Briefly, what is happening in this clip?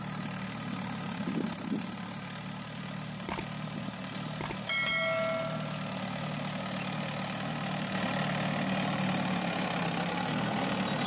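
Mahindra 575 DI tractor's diesel engine running steadily under load as it pulls a tine cultivator through dry soil.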